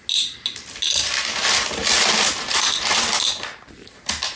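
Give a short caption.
Pieces of a wooden toy train set being handled, with irregular clicks, knocks and clattering.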